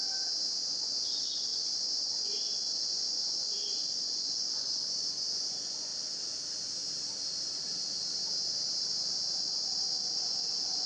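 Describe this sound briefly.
A steady, high-pitched chorus of insects chirring without a break.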